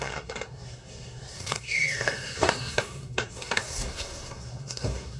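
Gloved hands slipping a trading card into a clear rigid plastic holder: faint plastic-and-card handling with several light clicks and a short falling scrape about one and a half seconds in.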